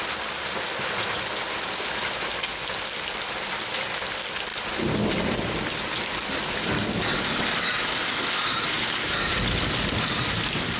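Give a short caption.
Steady heavy rain falling.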